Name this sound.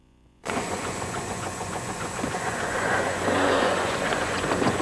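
magnet motor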